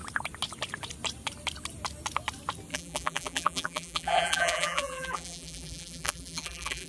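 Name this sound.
rooster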